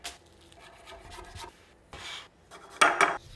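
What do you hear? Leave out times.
A run of cooking sounds: knocks and clinks of utensils and stirring in a saucepan.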